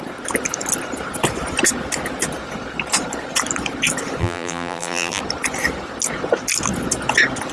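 Close-up eating sounds: a bite into a chocolate-dipped strawberry, then chewing with scattered mouth clicks and smacks, the two loudest a little over two thirds of the way in.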